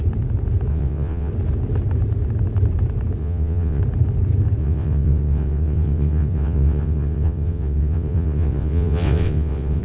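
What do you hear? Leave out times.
Car cabin road noise from driving slowly on a wet, unpaved dirt road: a steady low rumble of tyres and a stiff sports suspension, with a few brief knocks from bumps in the road.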